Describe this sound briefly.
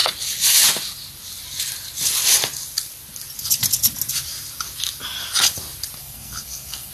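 Hoof knife paring dead, dry sole from a horse's front hoof.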